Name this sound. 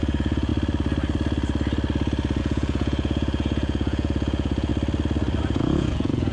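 motorcycle engine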